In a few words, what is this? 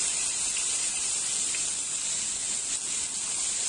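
frying onion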